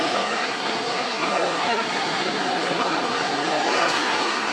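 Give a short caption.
Tokyo Metro Ginza Line 01 series subway train pulling out of the station and accelerating away: steady wheel-on-rail running noise with motor tones that rise in pitch as it gathers speed, echoing in the underground platform.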